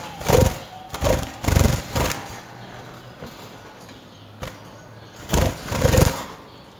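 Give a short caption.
A goldfinch flutters its wings in a wire cage: several short bursts of flapping.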